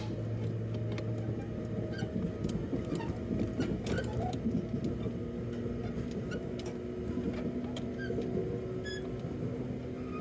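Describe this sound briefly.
485-series electric train running at speed, heard from inside the car: a steady rumble and hum from the running gear, with frequent sharp clicks and knocks from the wheels on the track.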